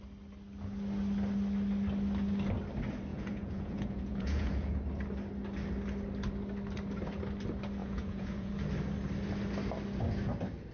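Electric rear-loading garbage truck's packer mechanism running: a steady electric hum with clatter and a few knocks as the packer blade sweeps and compacts the bin bags in the hopper.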